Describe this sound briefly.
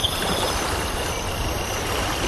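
Nature ambience of running water.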